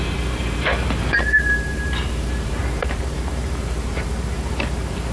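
Softball bat striking a pitched ball about a second in, with a short ringing ping. A few other sharp knocks come before and after it.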